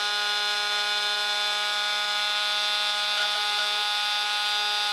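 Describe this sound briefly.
Small electric motor spinning the magnet rotor of a Delayed Lenz Effect test bench.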